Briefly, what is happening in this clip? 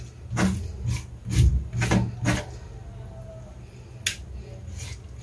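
Kitchen knife blade scraping a turned-inside-out pork small intestine along a wooden cutting board, cleaning it for sausage casing: a dozen or so short, irregular scraping strokes.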